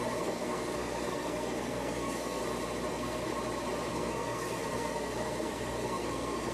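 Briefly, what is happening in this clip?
Toilet paper maxi roll production machinery running: a loud, steady machine din with a constant hum and a few held tones.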